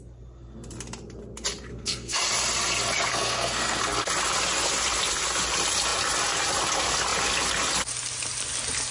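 A few light taps of an egg being cracked with a fork, then about two seconds in, beaten eggs hit hot oil in a skillet and start frying with a steady, loud sizzle that eases slightly near the end as they are stirred with a wooden spatula.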